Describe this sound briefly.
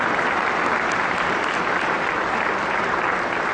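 A large audience applauding, sustained and even, with a few voices faintly heard amid the clapping.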